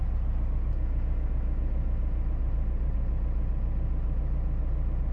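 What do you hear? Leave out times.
Mercedes-Benz 711D van's diesel engine idling steadily, heard from inside the cab.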